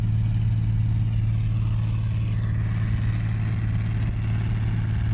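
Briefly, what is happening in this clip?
Zmaj 161 combine harvester running steadily at working speed: a constant low hum from its engine and threshing gear, with a fainter higher whine that wavers in pitch over it.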